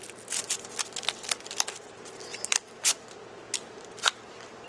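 Irregular crinkling and rustling, with sharp crackles a fraction of a second apart, as hands handle a pack of gum and clothing.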